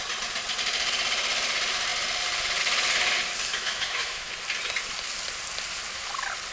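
A flock of birds calling together in a dense, rapid chatter. It swells about three seconds in and again near the end, with one short falling call just before the second swell.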